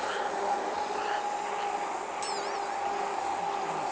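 Hand-held immersion blender running steadily with a constant motor hum, puréeing boiled potatoes with cream and butter into a runny mash.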